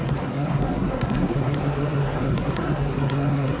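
Steady low hum inside an original Montgomery hydraulic elevator cab, with a faint higher steady tone and a few light clicks.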